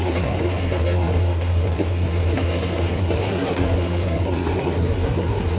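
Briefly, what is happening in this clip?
A ZCU-30 diesel-electric locomotive heard from inside its cab while running at speed. Its diesel engine gives a loud, steady low drone over the rumble of the train on the track.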